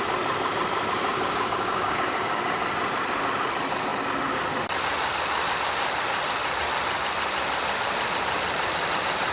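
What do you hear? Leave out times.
2012 Volkswagen Passat's 1.8-litre TSI inline-four idling steadily.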